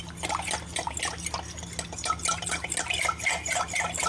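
Metal spoon stirring cornstarch into cold water in a glass measuring cup: faint, irregular ticks of the spoon against the glass with a light sloshing of the slurry, the ticks coming faster in the second half.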